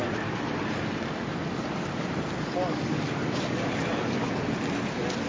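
A steady rumbling noise with brief snatches of indistinct voices, typical of an old field recording.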